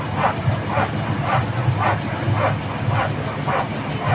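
An animal calling over and over, short calls about two a second, over a low steady hum, with a sharp click near the end.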